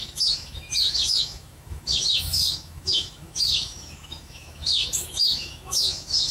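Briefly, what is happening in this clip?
Songbirds chirping: short, high calls and quick rapid-fire runs that overlap and keep up with only brief pauses, faint in level.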